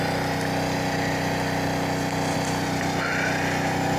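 1979 Pontiac Trans Am's V8 engine idling steadily.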